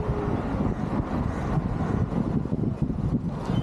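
Street traffic at a roadside: motor vehicles running past, among them a light delivery truck that is passing close by near the end, a steady low rumble.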